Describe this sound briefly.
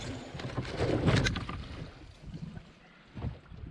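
Bare branches and twigs scraping and snapping against a drift boat's side as it is pushed through brush at the bank.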